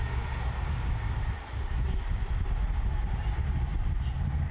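Wind buffeting the microphone with a loud, gusty low rumble, over the fading running noise of a c2c Class 357 electric train as it pulls away into the distance.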